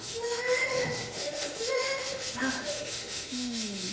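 Hand-sanding of wooden cabinet doors and frame: quick, rhythmic rubbing strokes, about five or six a second, with sandpaper on wood.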